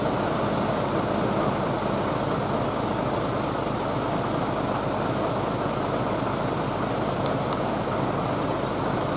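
Heavy diesel tractor-truck engines idling steadily, with rain falling.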